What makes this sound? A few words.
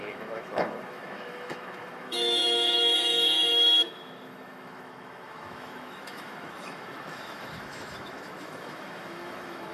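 vehicle horn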